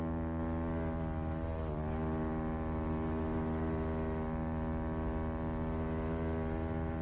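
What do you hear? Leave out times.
Apollo RFZ 125cc pit bike's single-cylinder four-stroke engine held at high, steady revs on a top-speed run.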